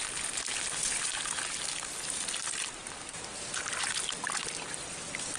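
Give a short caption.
Water-soaked sandy clay block squeezed and crumbled by hand over a tub of water, crunching and crackling as grit and pieces dribble and splash into the water.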